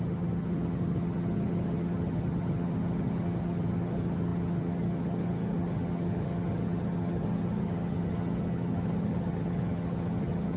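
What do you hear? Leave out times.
Pitts S-1C biplane's engine and propeller running steadily in flight, one even drone with wind noise, heard from the open cockpit.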